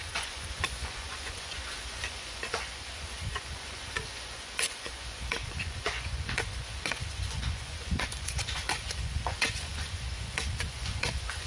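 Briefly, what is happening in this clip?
A machete chopping through a bamboo stalk.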